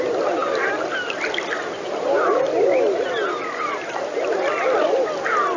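A dense chorus of many animals calling at once: short, overlapping calls that rise and fall in pitch, without pause.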